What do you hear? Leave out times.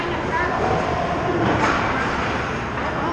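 Ice hockey rink ambience: a steady wash of skate blades and sticks on the ice, with faint distant shouting voices.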